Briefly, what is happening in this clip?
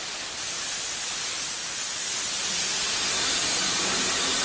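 BR Standard Class 7 'Britannia' Pacific steam locomotive 70013 Oliver Cromwell running slowly tender-first alongside the platform, with a loud steady hiss of steam.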